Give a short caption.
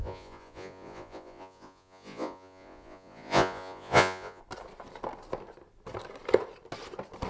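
Cardboard box and plastic packaging being handled as a boxed camera is worked out of it: crinkling, scraping and sharp clicks.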